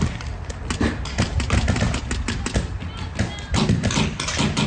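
Paintball markers firing in quick, irregular runs of sharp pops, thickest in the second half.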